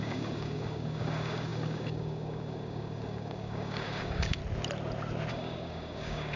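Steady low hum of a motorboat engine running in the distance, with small splashes of water as hands work a pike in a plastic bucket. A sharper splash about four and a half seconds in comes as the fish is let go into shallow river water.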